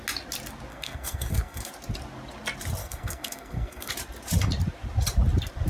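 People chewing and biting into food, with many short sharp clicks and crunches scattered throughout and a few low thuds in the second half.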